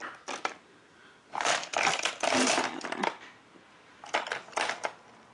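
Makeup items and brushes clattering and clicking as they are rummaged through in a search for a lip brush: a few clicks at first, a dense stretch of clatter about two seconds in, then a few more clicks near the end.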